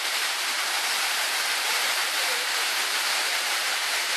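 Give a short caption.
Large waterfall in heavy, powerful flow: a steady, even rush of falling water and spray.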